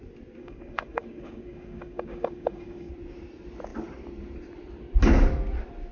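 A few light clicks and taps, then one loud thud about five seconds in, over a faint steady hum.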